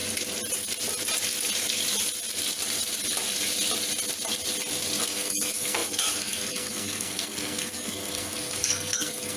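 Chopped green capsicum sizzling in hot oil in an aluminium kadhai, stirred with a flat metal spatula that clicks against the pan. The sizzle is a steady hiss.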